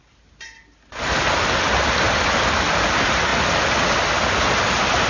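Creek swollen with rainwater rushing over rocks and a log, a loud steady rush of water that starts abruptly about half a second in.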